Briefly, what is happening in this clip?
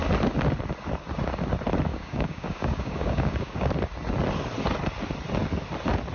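Wind buffeting a microphone held out of the open window of a moving passenger train, over the steady rumble and clatter of the carriage's wheels on the rails.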